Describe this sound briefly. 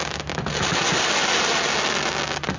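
A 42-shot, 25 mm consumer firework battery firing.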